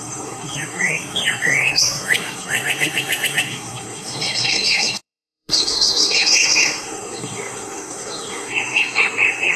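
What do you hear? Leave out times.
Small songbird calling.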